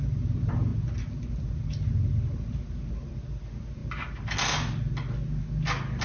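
Board game pieces being handled and set down on a table: a few light clicks and one louder clatter about four and a half seconds in, over a steady low hum.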